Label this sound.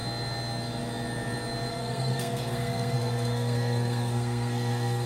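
platform lift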